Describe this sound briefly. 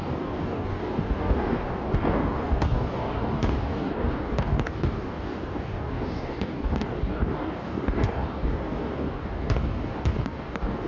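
Large aerial fireworks display: a continuous low rumble of shells bursting.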